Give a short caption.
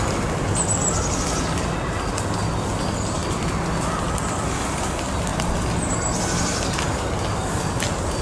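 Outdoor ambience: a steady rushing background with a faint low hum, and a bird's short high trills a few times.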